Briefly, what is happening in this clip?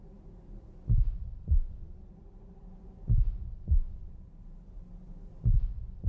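Slow heartbeat sound.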